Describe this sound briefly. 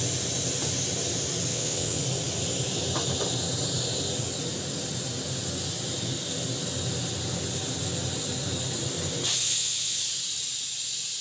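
Stovetop pressure cooker venting steam through its whistle weight, a steady hiss.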